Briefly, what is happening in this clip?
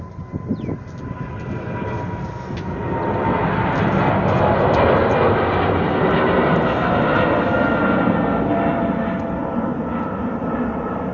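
Jet airliner taking off.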